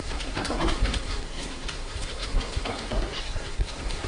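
Natural-bristle chip brush spreading wet epoxy along a wooden rail strip: soft, irregular swishing and scratching strokes.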